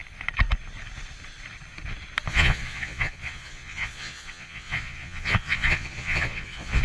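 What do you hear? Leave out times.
Skis hissing and swishing through deep, soft powder snow on a fast descent, with wind rumbling on the camera microphone. Irregular thumps run through it.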